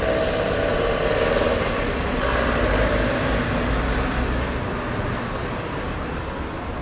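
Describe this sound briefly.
Car engine running as the car pulls away and drives off.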